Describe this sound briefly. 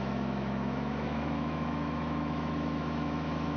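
Kubota BX compact tractor's three-cylinder diesel engine running steadily at high revs, about 3,100 rpm, driving the loader hydraulics at 2,000 psi as the pallet forks lift a heavy load.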